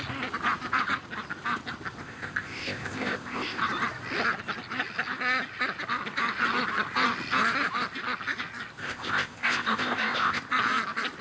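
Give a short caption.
A flock of white Pekin ducks quacking as they walk, with many overlapping quacks that never let up.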